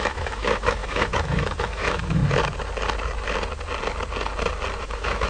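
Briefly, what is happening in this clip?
Fingernails scratching the textured surface of a hard sunglasses case.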